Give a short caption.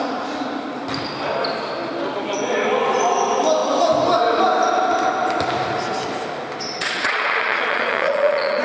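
Futsal game in an echoing sports hall: players shouting and calling to each other, with the ball being kicked and bouncing on the court floor.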